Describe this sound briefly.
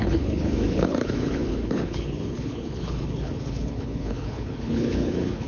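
Indistinct voices in the background over a steady low rumble.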